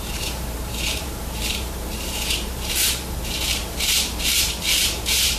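Straight razor scraping through three days' stubble on a lathered cheek in about a dozen short strokes, coming faster in the second half.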